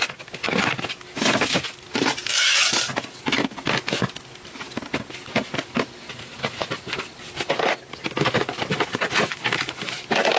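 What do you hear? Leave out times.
Plastic toiletry bottles, jars and small glass nail polish bottles being handled and set into a cardboard box.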